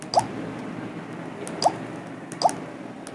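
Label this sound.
phone keypad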